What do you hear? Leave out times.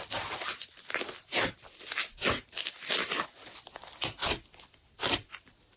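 Glossy slime being squeezed and kneaded by hand.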